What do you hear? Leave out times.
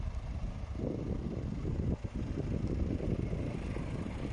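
Scania R450 truck's 13-litre straight-six diesel idling steadily.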